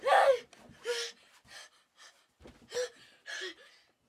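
A child crying, sobbing in short gasping bursts, about six catches of breath in four seconds, the first the loudest.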